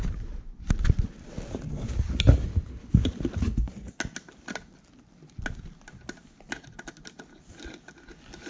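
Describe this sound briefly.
Screwdriver undoing the cover screws of a bilge alarm unit's housing: a long run of irregular small clicks and ticks.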